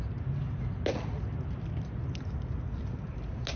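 A pitched baseball smacks into the catcher's leather mitt with a single sharp pop about half a second in. A fainter snap follows near the end.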